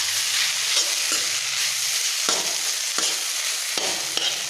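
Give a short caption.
Chow mein noodles sizzling as they are stir-fried in a hot metal wok, with a steel spatula stirring and scraping them and tapping against the pan.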